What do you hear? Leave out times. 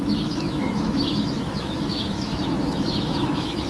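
Small songbirds chirping continuously in the surrounding trees, a dense run of short high notes.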